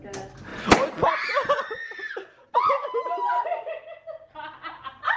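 A champagne cork pops once, sharply, about a second in, followed by women laughing and squealing.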